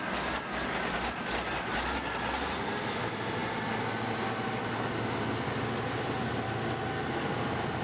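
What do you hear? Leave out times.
Wheel loader's diesel engine running under load as it works, its pitch rising and falling.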